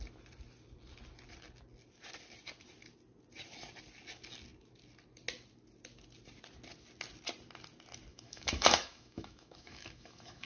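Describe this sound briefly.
Kinder Joy eggs being unwrapped by rubber-gloved hands: the wrappers crinkle and tear, and the thin plastic seal is peeled off an egg half. The sound comes as irregular crackles and sharp clicks.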